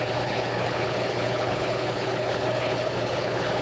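Hydraulic press pump motor running with a steady, even hum.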